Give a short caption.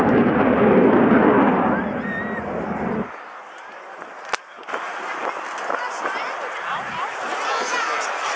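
Jet noise from an F-4F Phantom II's twin J79 turbojets flying low display passes.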